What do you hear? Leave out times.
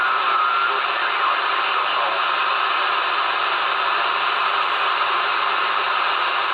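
CB radio receiver hissing with band noise, its squelch open between transmissions.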